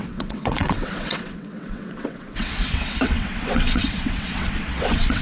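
Sharp clicks and light knocks of fishing gear, the landing net and rod, being handled on a pontoon boat. About two and a half seconds in the sound changes to a steady hiss with a low rumble and a few scattered knocks.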